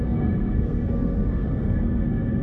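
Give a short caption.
Airbus A320 jet engines heard from inside the cabin during the takeoff roll.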